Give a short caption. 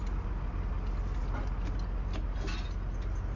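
A heavy truck engine running steadily, with scattered sharp knocks and clanks over it.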